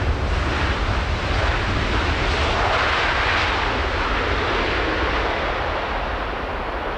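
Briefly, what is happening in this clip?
Long-haul jet airliner on final approach passing close by.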